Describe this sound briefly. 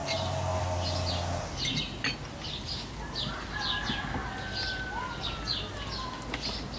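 Outdoor village ambience.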